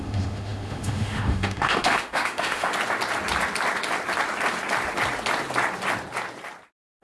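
Audience applauding, starting about one and a half seconds in and fading out near the end. At the very start the last notes of a langeleik, a Norwegian drone zither, are still dying away.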